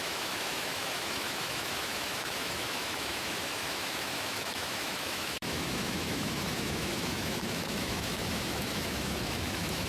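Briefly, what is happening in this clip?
Steady rain falling on the trees and leaf litter of a wood, an even hiss.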